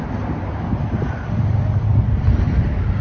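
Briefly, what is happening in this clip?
Low outdoor rumble.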